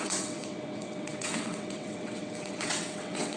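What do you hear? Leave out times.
Clear plastic shrink wrap being picked at and peeled off a cardboard box, crinkling in a series of short crackles.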